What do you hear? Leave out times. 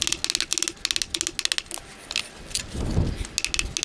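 A hammer tapping a sheet-lead roof down over the rim of a log, in quick runs of sharp taps broken by short pauses.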